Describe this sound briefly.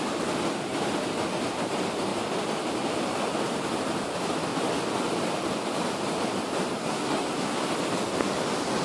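Waterfall cascading over boulders: a steady, unbroken rush of falling water.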